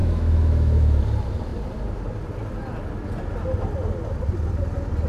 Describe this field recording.
rope of a flagstaff rattles in the wind, drone of a motorcycle, bells of the town hall, the city, the country & me: november 9, 2013